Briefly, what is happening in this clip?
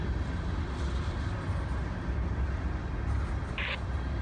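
Empty covered hopper cars of a freight train rolling past, a steady low rumble of steel wheels on rail.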